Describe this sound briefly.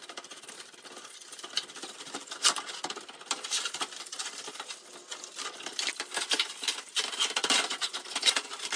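Rapid, uneven scratching and clicking of hand work on a part.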